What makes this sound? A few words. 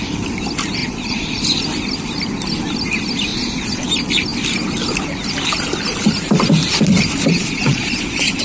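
fishing line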